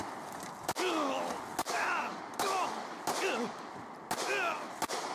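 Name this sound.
pistol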